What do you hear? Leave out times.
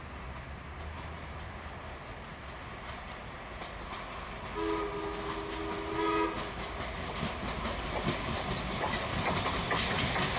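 Passenger train approaching and passing.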